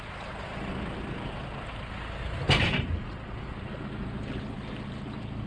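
Pickup truck's engine idling steadily. About three seconds in there is one sudden loud thud as the aluminium boat slides off its trailer into the water.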